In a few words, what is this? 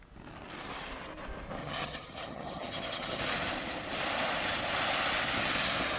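ground spinner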